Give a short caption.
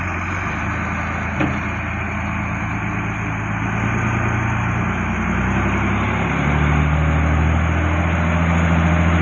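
Diesel engine of a heavy tractor-trailer hauling concrete pipes, running steadily under load.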